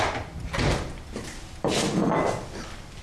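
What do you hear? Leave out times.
A few knocks and sliding scrapes of household things being handled, four in all.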